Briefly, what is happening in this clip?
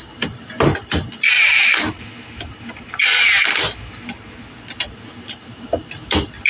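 Socket ratchet clicking in a series of short bursts as the rocker-cover nuts on a GY6 scooter engine are run down, with scattered small metal clicks between strokes.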